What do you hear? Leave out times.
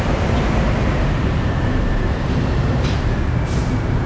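Steady rumble of road traffic and vehicle engines.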